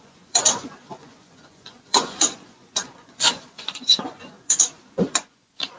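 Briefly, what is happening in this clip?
Computer mouse buttons clicking irregularly, about fifteen short, sharp clicks, many in quick pairs, with dead silence between.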